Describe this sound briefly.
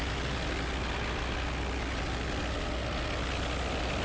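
Helicopter in flight heard from inside an open-door cabin.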